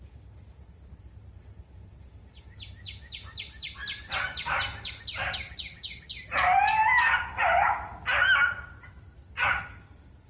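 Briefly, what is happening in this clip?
Animal calls.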